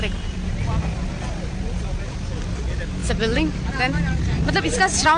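Steady low rumble of city street traffic, with a voice speaking in snatches over it about halfway through and near the end.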